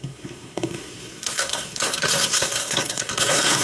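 Reptile chip substrate poured from a plastic bag into a clear plastic tank. A few faint clicks come first, then from about a second and a half in a dense rattling patter of chips hitting the tank floor.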